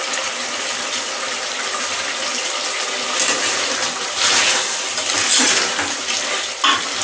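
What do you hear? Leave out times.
A metal spoon stirring chicken curry in a metal pressure cooker pot, scraping and clinking against the sides, over the steady sizzle of the simmering curry.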